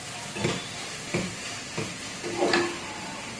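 Tomato-onion masala sizzling in oil in a stainless steel pan, stirred with a perforated metal spoon that scrapes and knocks against the pan about every two-thirds of a second.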